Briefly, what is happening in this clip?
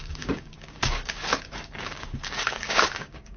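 Black foil wrapper of a football trading-card pack being torn open and crinkled as the cards are pulled out.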